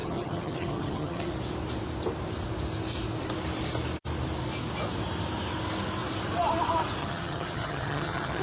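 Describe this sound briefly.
A steady, unbroken high-pitched chorus of summer insects, with a faint low hum beneath it.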